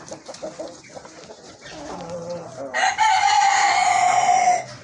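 Light Brahma rooster crowing once: a rising lead-in about one and a half seconds in, then one long, slightly falling held note for about two seconds. A few soft, quick clucks come before the crow.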